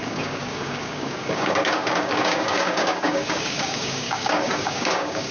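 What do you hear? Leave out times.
A pan of coq au vin sauce simmering and sizzling on the stove, with several louder stretches of stirring and scraping in the pan.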